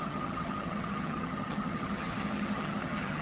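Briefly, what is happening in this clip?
Diesel engine of a MAN fire engine running steadily at idle in the station bay.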